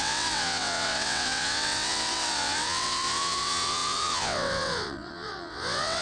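FPV quadcopter's brushless motors and propellers whining loudly through the onboard camera, with a steady hiss. The pitch climbs slowly, then falls sharply about four and a half seconds in as the throttle is cut for a dive. The sound dips for about a second before the motors spool back up.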